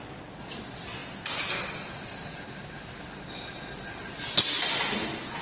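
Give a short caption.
Steel pipes clanking against each other and the metal basket as they are handled, four sharp metallic clanks that ring on briefly.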